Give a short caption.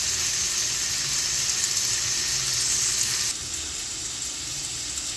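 Sliced sausage sizzling in oil in a cast-iron skillet, a steady frying hiss.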